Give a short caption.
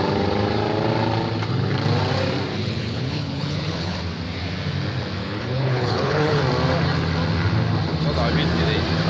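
Demolition derby cars' engines running and revving across the dirt arena, their notes repeatedly rising and falling.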